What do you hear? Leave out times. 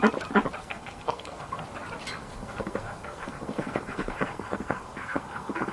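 A flock of domestic poultry clucking and chattering.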